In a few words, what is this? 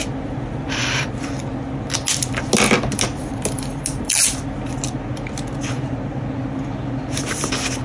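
pen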